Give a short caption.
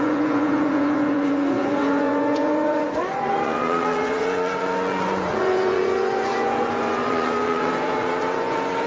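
Supercharged V10 of a BMW E60 M5, heard from inside the cabin, pulling hard.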